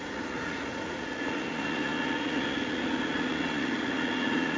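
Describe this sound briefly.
F-104 Starfighter's General Electric J79 turbojet with a steady high whine as the fighter taxis.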